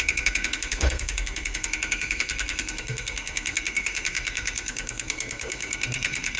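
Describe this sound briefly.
Bicycle rear freewheel ratchet ticking rapidly while the bike coasts, the ticks slowing steadily as the bike loses speed. A low wind rumble on the microphone runs underneath, with a couple of dull bumps from the wheels on the path.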